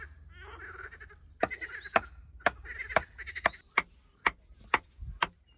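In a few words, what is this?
hatchet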